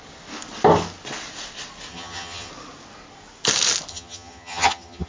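Plastic packaging being handled: a sharp knock about a second in, as of something set down on the table, then short bursts of crinkling plastic wrap near the end.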